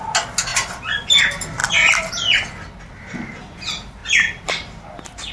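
Rose-ringed parakeets giving a series of short chirping calls, with sharp clicks scattered between them.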